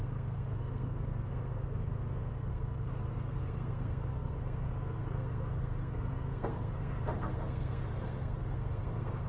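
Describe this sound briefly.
Diesel semi truck idling: a steady low rumble.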